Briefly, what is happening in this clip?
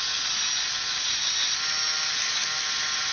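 Small LEGO Power Functions electric motor driving a Technic winch through its gears, a steady whine as it reels in the cable.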